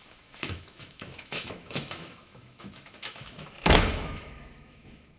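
Apartment front door slammed shut about three and a half seconds in: one heavy bang that rings on briefly. It follows a run of lighter knocks and shuffling.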